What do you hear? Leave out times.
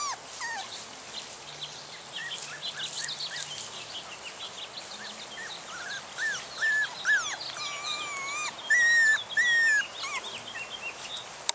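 Young Norrbottenspets puppies whining and whimpering: many short, high cries, most falling in pitch, scattered throughout.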